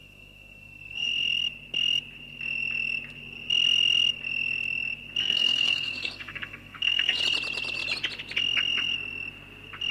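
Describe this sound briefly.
Insect chirping.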